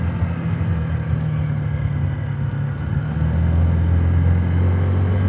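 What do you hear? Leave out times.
Honda Today 50cc scooter's small four-stroke single-cylinder engine running while being ridden, heard muffled from inside the under-seat helmet compartment.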